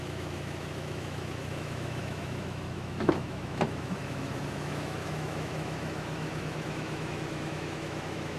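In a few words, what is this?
engine hum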